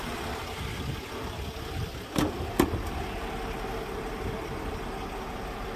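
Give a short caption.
Mercedes-Benz Sprinter 519 CDI's V6 diesel engine idling steadily.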